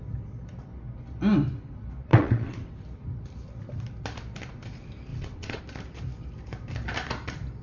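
Cards being handled on a table: a brief vocal murmur about one and a half seconds in, a sharp knock just after, then a run of quick light clicks and taps from about halfway through.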